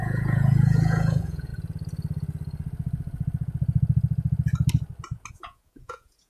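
Motorcycle engine running, settling about one and a half seconds in to a fast, even chugging like an idle. It falls away about four and a half seconds in, leaving a few scattered clicks.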